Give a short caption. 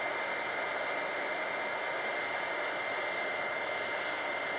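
Forced-air blast roaring through a charcoal-fired homemade foundry melting aluminium, a steady rushing noise with a high motor whine.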